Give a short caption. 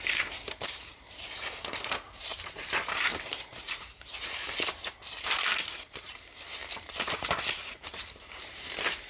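Pages of a glossy paper booklet being flipped and bent by hand: an irregular run of rustling and crinkling.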